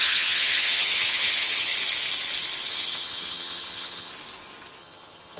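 Hot ghee with fried cashews poured from a small frying pan into a pot of wet rice-and-lentil khichuri, sizzling loudly as it hits the liquid. The hiss fades away over about five seconds.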